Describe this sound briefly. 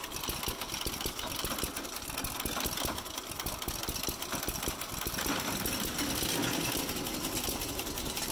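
Ideal lawn mower's hit-and-miss engine running, sharp firing strokes coming at uneven spacing with coasting gaps between them.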